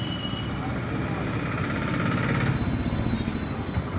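A motor vehicle's engine running nearby with a steady, low, pulsing rumble in street noise.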